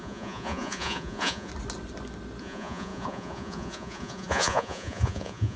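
Handling noise of a phone held against clothing: faint rustling and small clicks, with one sharp knock about three-quarters of the way through and a couple of soft thumps after it.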